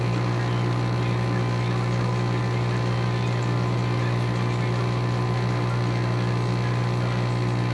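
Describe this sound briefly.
Steady, unchanging low hum of an aquarium air pump driving a sponge filter, with a faint fizzy crackle above it.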